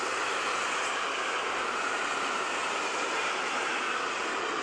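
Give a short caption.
Freight train of rail tank wagons rolling past close by.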